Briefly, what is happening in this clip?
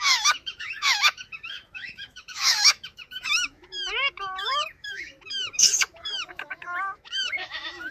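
Indian ringneck parakeet calling.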